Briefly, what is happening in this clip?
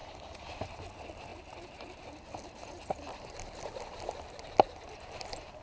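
Handling noise from a baitcasting rod and reel worked by hand: scattered sharp clicks and knocks.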